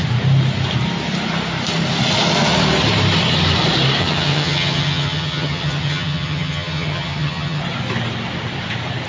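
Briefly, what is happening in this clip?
Motor vehicles passing along a wet road, their tyres hissing on the wet surface as each swells and fades.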